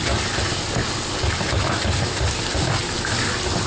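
Minced meat with pepper and tomato paste sizzling as it fries in a pan, stirred with a wooden spoon that scrapes and knocks irregularly against the pan.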